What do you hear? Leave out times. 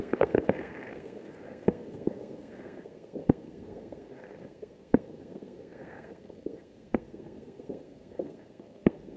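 Distant fireworks display.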